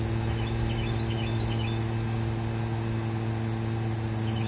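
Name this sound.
human buzzing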